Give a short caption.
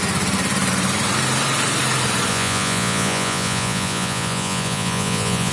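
KTM Duke 390's single-cylinder engine idling steadily, heard close to the exhaust.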